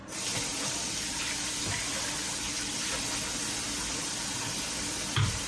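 Kitchen faucet turned on about half a second in and running steadily into the sink, with a single knock near the end.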